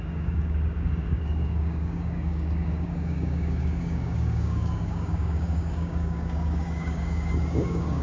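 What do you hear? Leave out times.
Steady low motor rumble, unchanging in level.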